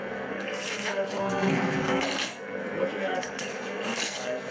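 Steel mine-conveyor parts being handled by hand: several sharp metallic clinks and scrapes over a steady low hum.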